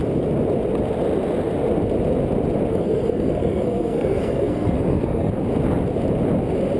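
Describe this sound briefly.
Heavy wind rushing and buffeting against a helmet-mounted action camera's microphone, a steady low rumble with brief dips, as heard in wingsuit flight.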